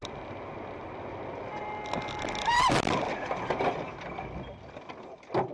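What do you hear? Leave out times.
Dashcam audio from inside a moving car in city traffic: steady road and engine noise.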